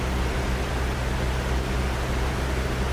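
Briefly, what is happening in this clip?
A steady, unbroken noise track: a loud even hiss with a heavy low rumble and a faint low hum underneath.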